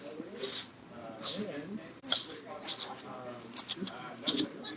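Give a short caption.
Indistinct background talk from several people in a room, with short scratchy, hissy sounds at irregular intervals.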